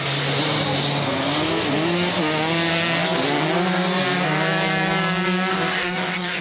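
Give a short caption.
Several 250 cc crosscart racing engines at high revs, their pitches overlapping and rising and falling again and again as the drivers work the throttle and shift gears through the corners.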